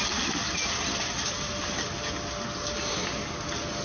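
Leaves and twigs rustling, with a few light clicks and snaps, as a monkey climbs through a tree, over a faint steady hum.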